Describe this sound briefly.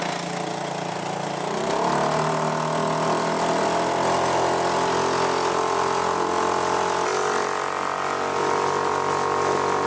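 Small outboard motor on a canoe running steadily under way, its note shifting in pitch a few times.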